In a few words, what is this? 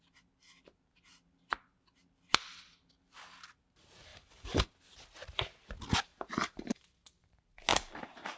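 power tools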